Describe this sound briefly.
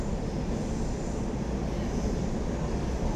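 MetrôRio metro train running along the line, a steady rumble of wheels on rail with a faint high hiss above it.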